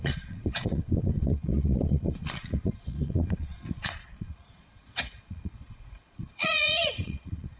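A karate kata performed at full power: five sharp snaps of fast strikes and kicks over a low rumble of wind on the microphone, then, about six and a half seconds in, a short, loud kiai shout that drops in pitch at its end.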